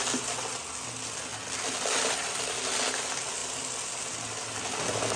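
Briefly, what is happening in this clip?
Upright vacuum cleaner running over a shag rug and sucking up a dry mix of grit, glitter, sequins and beads. The debris crunches and rattles through the nozzle over the steady motor, growing louder in surges each time the head is pushed into the pile.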